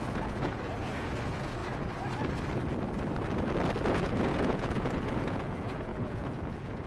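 Wooden roller coaster train running along its track, with wind on the microphone; the noise swells about three and a half to four and a half seconds in.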